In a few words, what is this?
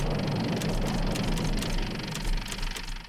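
rumble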